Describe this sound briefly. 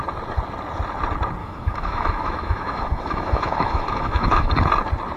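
Off-road scooter rolling over a gravel-filled paving grid: a constant rumble and rattle from the tyres and frame on the rough surface, with a few sharp knocks from bumps.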